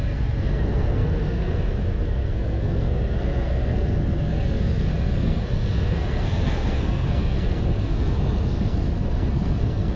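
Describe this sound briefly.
Riding noise from a BMW C 400 X scooter heard through a windscreen-mounted camera: steady low wind buffeting on the microphone over the scooter's engine and tyre noise.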